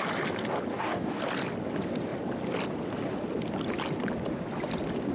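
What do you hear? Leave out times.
Wind buffeting the microphone and choppy lake water lapping against a fishing kayak's hull, with louder gusty stretches and rustle and handling noise.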